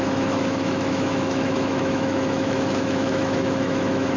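Steady electric hum of a cooktop: a low drone with a second, higher tone above it, over a faint even hiss.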